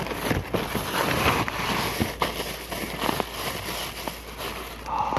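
Paper, documents and plastic bags rustling and crinkling as they are handled and rummaged through, with many small clicks and knocks of things being moved.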